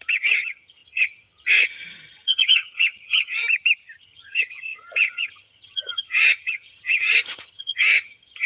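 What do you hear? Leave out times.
Lesser whistling ducks calling: short, sharp whistled notes repeated in quick runs.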